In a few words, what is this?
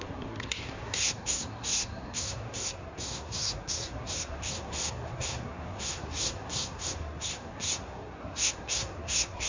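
spray paint can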